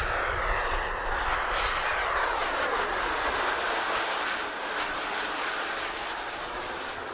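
Jet-powered RC scale model of a Messerschmitt Me 262 flying past with its twin model turbines running. The turbines' whine and rush drop sharply in pitch as the plane passes overhead one and a half to three and a half seconds in, then ease off a little as it flies away.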